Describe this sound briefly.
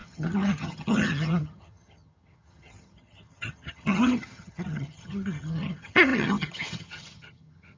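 Jack Russell terriers growling in the play-fight of wrestling, with panting between bouts.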